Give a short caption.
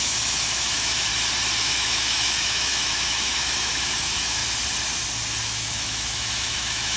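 Dump truck's diesel engine running while its tipped bed unloads landscape rock.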